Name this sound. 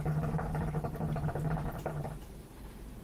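hookah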